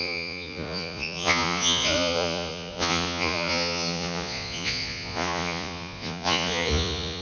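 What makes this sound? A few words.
badminton racket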